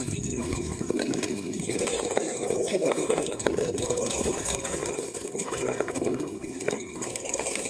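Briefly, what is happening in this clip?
Mountain bike ridden down a waterlogged, muddy trail: a steady rushing of tyres through mud and water, with the bike clattering and rattling over rough ground throughout.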